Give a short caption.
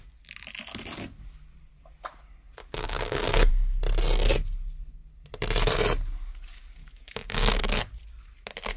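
Velcro hook-and-loop nano cable ties being ripped off a Velcro surface one after another.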